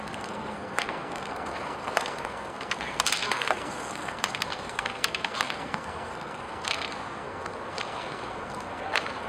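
Roller hockey play: the steady rush of inline skate wheels on the rink floor, with sharp clacks of sticks and puck, several in quick succession about three and four seconds in.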